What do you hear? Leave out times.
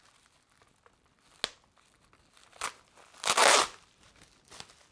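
Plastic bubble wrap crinkling and rustling as it is handled and unwrapped from a toy.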